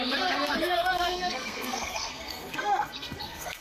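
Many boys' voices shouting and talking over one another: players and student spectators calling out during a kabaddi raid. The voices thin out somewhat in the second half.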